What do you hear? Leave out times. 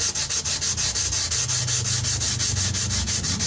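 Sandpaper rubbed by hand along a steel KA-BAR knife blade in quick, even back-and-forth strokes, wearing the black finish off the steel.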